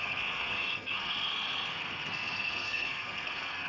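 HO-scale model train running on the layout: a steady mechanical running noise from wheels on the rails and the small motor and sound speaker, with a momentary dropout about a second in.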